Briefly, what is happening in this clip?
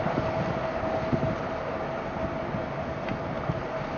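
Motor lifeboat's engines running steadily as it heads toward the microphone, with a steady whine, and wind buffeting the microphone in irregular low thumps.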